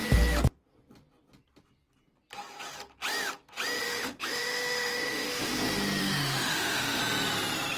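Cordless drill boring with a 40 mm Forstner bit into a hardwood table leg. It runs briefly and stops about half a second in, then after a pause gives three short trigger bursts, each with the motor whine rising. From about halfway it settles into a steady run, whose whine drops slightly in pitch near the end.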